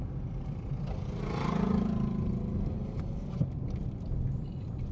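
Vehicle driving along a road, heard from inside: a steady low rumble of engine and road noise, with a louder swell carrying a low hum about two seconds in.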